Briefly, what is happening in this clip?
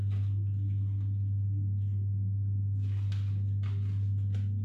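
Plastic bag of grated cheese crinkling and rustling several times as cheese is shaken out of it, over a steady low hum.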